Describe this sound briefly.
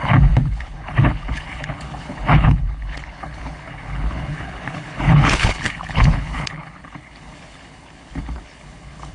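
Water splashing and rushing against a sit-on-top kayak's hull as it is paddled through breaking surf.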